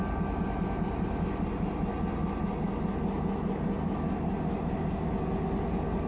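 Diesel locomotive engine running steadily: a deep, even rumble with a steady hum.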